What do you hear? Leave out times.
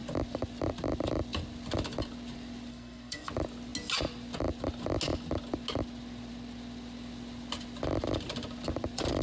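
A black slotted spatula scrapes and knocks against a stainless steel skillet as ground turkey with onion and herbs is stirred. It comes in irregular clattering bursts with short pauses, over a steady low hum.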